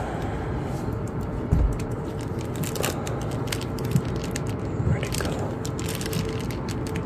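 A Yorkshire terrier puppy rummaging nose-first through a fabric bin of plush and rope toys: rustling and crinkling with scattered clicks and crunches, and a soft thump about two seconds in.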